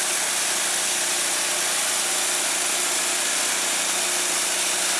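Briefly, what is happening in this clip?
Small petrol engine of a portable band sawmill running steadily while its band blade cuts lengthwise through a squared log into 2-inch boards.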